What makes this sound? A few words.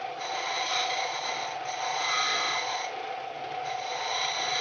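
disc sander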